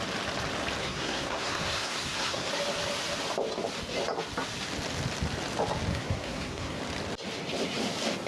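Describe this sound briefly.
Food sizzling in a wok, with the metal ladle scraping and clanking against the pan in irregular strokes.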